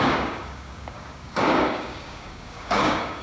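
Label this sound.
impact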